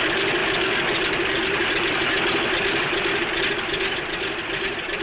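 Propeller aeroplane engine running steadily, a rough drone with a constant hum, growing somewhat quieter toward the end.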